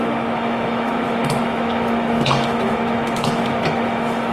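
Cooking oil pouring in a thin stream from a large plastic bottle into a wok, a squishy liquid pour with a few sharp ticks, the loudest about two and a half seconds in. A steady low hum runs underneath.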